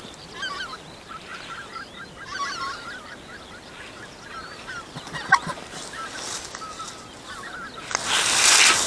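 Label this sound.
geese, shotgun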